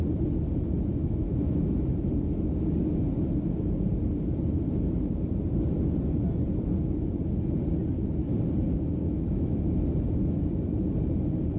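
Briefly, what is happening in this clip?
Steady cabin roar of a Boeing 737-500 in flight, heard from a window seat over the wing: its CFM56-3 jet engines and the airflow make a deep, even rumble, with a faint high steady whine above it.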